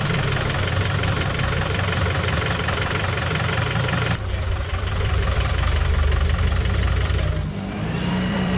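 Classic car engines running nearby: a steady, rough-edged engine sound, then a sudden change about four and a half seconds in to a deeper engine note that swells and then drops away near the end.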